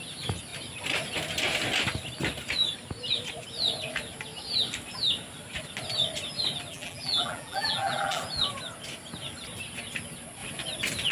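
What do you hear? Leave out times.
Birds chirping in many short, quick calls that repeat throughout, with a few lower clucking calls from chickens now and then.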